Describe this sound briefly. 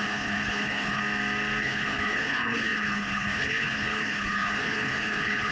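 Ski-Doo Freeride 800 E-TEC two-stroke twin snowmobile engine with an MBRP aftermarket exhaust, running steadily at trail-cruising speed.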